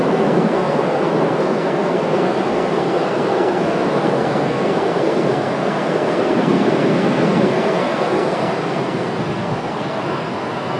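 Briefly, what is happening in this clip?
Sea surf breaking and washing up the beach.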